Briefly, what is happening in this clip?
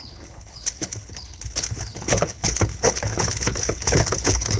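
Water splashing and dripping as a wet net fish trap is hauled from the canal and shaken out over a foam box, with small fish and shrimp flapping and rattling in the net and box.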